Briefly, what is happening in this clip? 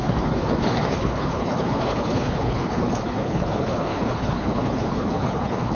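Road and traffic noise from a car driving along a busy city street: steady tyre and engine rumble.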